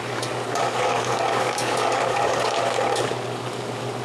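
Littleneck clam shells clicking and rattling against a stainless steel sauté pan as the pan of simmering clam sauce is worked, a rapid clatter from about a second in that dies away near the end over the sauce's low sizzle.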